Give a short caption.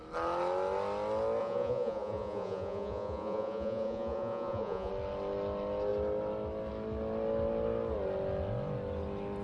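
G-Power-tuned BMW M3 GTS V8 launching from a standstill and accelerating at full throttle. Engine pitch climbs.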